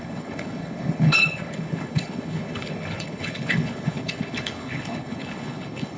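A small dog's claws clicking irregularly on a wooden floor as it walks, with one sharp, ringing clink about a second in.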